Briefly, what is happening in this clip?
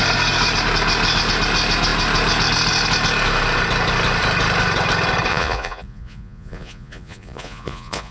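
Neuson BS60Y trench rammer's two-stroke engine running, with a fast, even pounding beat.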